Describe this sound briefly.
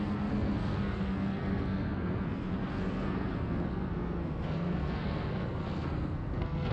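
Snowmobile engines revving.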